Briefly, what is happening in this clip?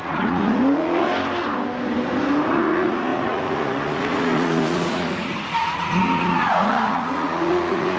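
Chevrolet LS1 V8, modified to about 600 hp, in a BMW E36 drift car. It starts on a steady low engine note.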